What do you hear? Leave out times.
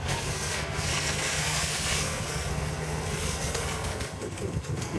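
1971 Ford fire truck's 361 cubic-inch V8 gas engine running steadily while it drives the truck's PTO water pump.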